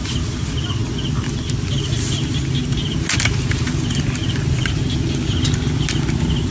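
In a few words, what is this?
insect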